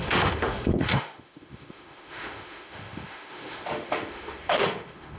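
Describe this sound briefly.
A glass entrance door being pushed open and swinging.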